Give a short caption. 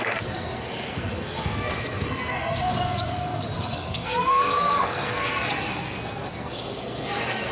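Live basketball game in a gymnasium: a ball dribbled and bouncing on the wooden court, and sneakers squeaking in short high squeals, over the hall's constant din of spectators and players talking and calling out.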